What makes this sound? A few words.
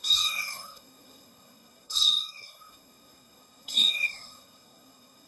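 cat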